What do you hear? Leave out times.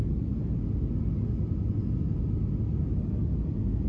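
Steady low cabin roar of a Boeing 737 in flight, its jet engines and rushing airflow heard from a window seat over the wing. The airliner is on approach with its flaps extended.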